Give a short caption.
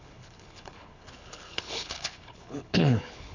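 Pages of a Bible being turned at the pulpit: a few soft paper swishes and rustles.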